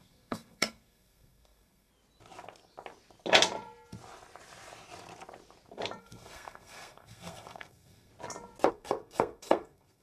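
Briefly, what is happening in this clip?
Knife chopping on a cutting board: scattered single knocks.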